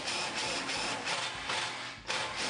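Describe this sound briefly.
Cordless power driver running, a fast rhythmic rattle as it backs long bolts out of an old garden tractor's hood.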